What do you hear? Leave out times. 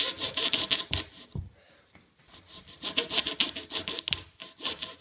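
Small hand saw cutting into a Rawlings major league baseball, with quick back-and-forth rasping strokes. The sawing comes in three runs with short pauses between them.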